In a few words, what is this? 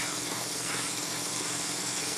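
airbrush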